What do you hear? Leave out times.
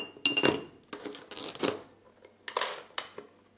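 Steel milling-machine spindle parts and bearing rings being handled: a series of separate metallic clinks and knocks with short ringing.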